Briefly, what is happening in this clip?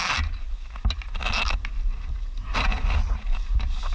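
Nylon parachute canopy and lines rustling and crinkling in several bursts as they are gathered up by hand, over a steady low rumble.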